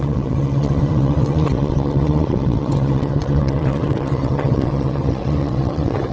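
Steady low drone of the fishing boat's machinery, an even hum with a few faint clicks scattered through it.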